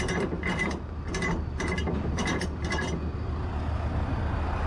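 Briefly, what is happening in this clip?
Steady low rumble of an idling diesel truck.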